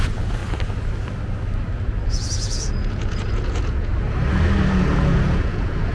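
Street ambience: a steady low rumble of traffic, with a short high bird chirp about two seconds in and a brief swell of a passing vehicle around five seconds.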